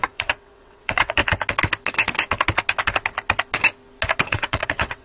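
Computer keyboard typing. A few keystrokes, then a fast run of clicks for about three seconds, a short pause, and another quick run near the end, over a faint steady hum.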